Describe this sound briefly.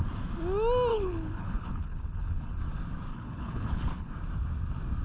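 Wind buffeting an action camera's microphone while skiing downhill, a steady low rumble mixed with the hiss of skis on packed snow.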